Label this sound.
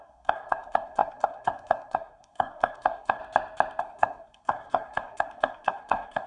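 knife chopping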